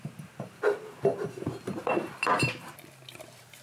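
A husky nosing and licking at a glass jar on a carpet, knocking it so the glass clinks and bumps several times. The loudest knock comes about two and a half seconds in.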